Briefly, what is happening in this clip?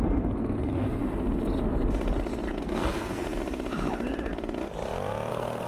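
Chainsaw running loud and steady.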